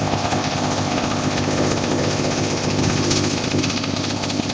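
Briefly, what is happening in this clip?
A power tiller's single-cylinder diesel engine runs steadily, driving a portable rice huller that is milling paddy, with the grain hissing and rattling through the huller.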